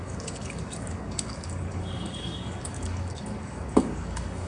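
Wet squishing and dripping as soaked tamarind pulp is squeezed by hand and its juice poured from one small steel bowl into another, with a sharp knock about four seconds in.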